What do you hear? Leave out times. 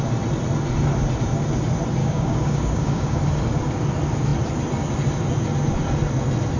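Steady low mechanical hum and rumble of a giant pendulum amusement ride's machinery as the gondola sways gently near rest, unchanging throughout.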